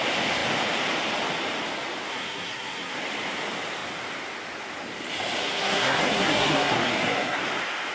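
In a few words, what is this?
sea waves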